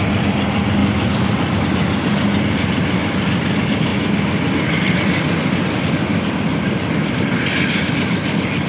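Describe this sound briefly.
Freight train rolling past, with a steady rumble of cars on the rails.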